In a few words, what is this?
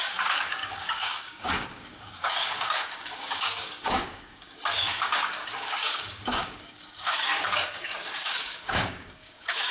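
wire mesh machine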